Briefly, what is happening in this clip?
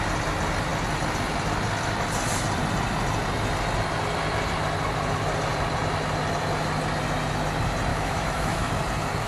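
Heavy recovery truck's diesel engine running steadily at low speed while it tows a tractor unit on a rigid tow bar.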